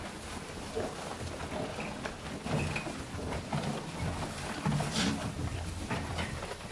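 Goats feeding on alfalfa at plastic feeders: scattered rustling and small knocks, with one sharp knock about five seconds in.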